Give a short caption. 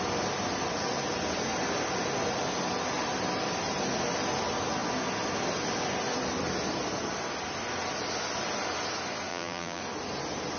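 Gas torch flame hissing steadily as it heats a metal bar.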